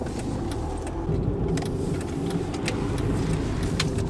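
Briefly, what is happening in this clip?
Mercedes E 220 CDI (W211) diesel heard from inside the cabin while driving.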